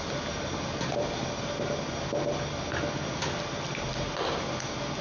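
Metal ladle moving through a pot of simmering beef broth, skimming and scooping, with liquid sloshing and a few light knocks of the ladle against the stainless steel pot.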